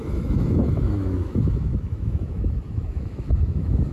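Wind buffeting the phone's microphone in uneven gusts, with surf breaking on the beach behind it.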